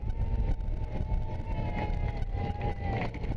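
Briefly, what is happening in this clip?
Heavy rushing water from a large waterfall falls and sprays onto an open tour speedboat, over the boat's running engine.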